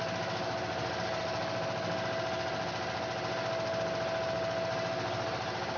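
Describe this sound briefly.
Engine of a small wooden fishing boat running steadily under way, heard from on board, with a constant hum over it and no change in speed.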